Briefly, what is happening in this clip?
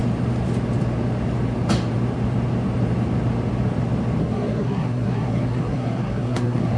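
Steady low hum and rumble inside the passenger cabin of a 700 series Shinkansen as the train pulls slowly out of the station.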